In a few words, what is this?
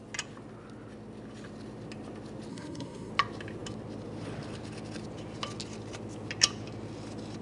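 car wheel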